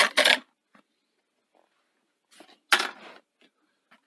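The folded cover of a Betamax VCR's power supply board is worked off the board by hand with a rustle and a click. About three seconds in there is one sharp clatter as it is set down.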